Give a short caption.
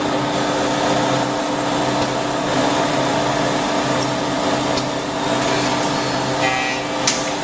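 SMB Flamingo KFA automatic copying shaper running.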